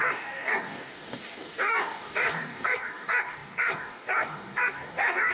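Six-month-old German Shepherd puppy barking repeatedly at the protection-training helper: short, high barks about two a second, with a pause of about a second near the start.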